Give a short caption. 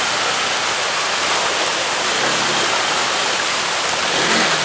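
Steady rush of a shallow stream over rocks.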